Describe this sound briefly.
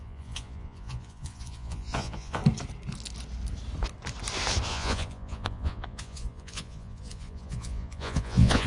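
Thin plastic protective wrapping being peeled and crinkled off a new webcam by hand: irregular crackles and tearing.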